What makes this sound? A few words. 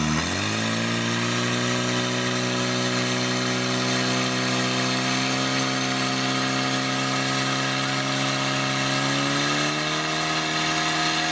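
fire pump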